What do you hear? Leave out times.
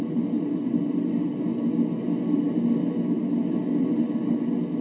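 Homemade propane forge's burner running at full heat: a steady, unbroken rush of burning gas, low in pitch.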